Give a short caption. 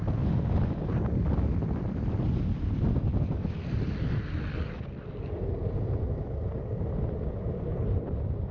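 Heavy wind buffeting on the camera's microphone at downhill skateboarding speed, over the rumble of skateboard wheels rolling on asphalt.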